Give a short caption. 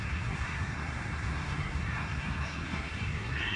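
Steady low outdoor background rumble with an even hiss above it, unbroken throughout.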